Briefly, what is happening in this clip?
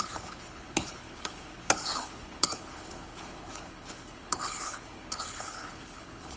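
A metal fork stirring and mashing moist crumbled cornbread dressing in a stainless steel mixing bowl.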